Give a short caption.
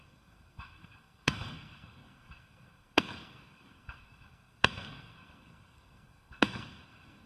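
Fireworks.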